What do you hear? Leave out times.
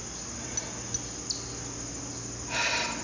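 Steady high-pitched insect chorus, like summer crickets.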